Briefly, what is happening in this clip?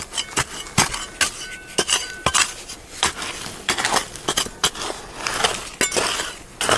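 Digging in rocky ground with a steel hand trowel and bare hands: many sharp clicks and knocks of stones and gravel, some trowel strikes on rock ringing briefly.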